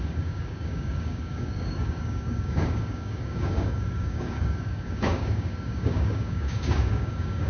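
Intermodal freight train's container wagons rolling past: a steady low rumble, with sharp clacks of the wheels every second or two.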